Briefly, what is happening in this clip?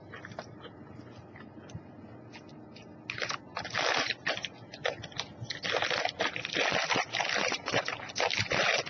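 Crunching and crinkling from a packaged snack cookie, in irregular crackly bursts.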